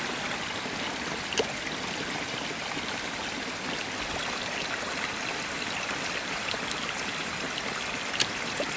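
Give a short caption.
Small woodland brook flowing and trickling steadily over rocks and ice.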